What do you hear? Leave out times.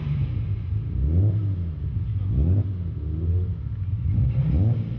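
A drift car's engine revving up and down during a burnout.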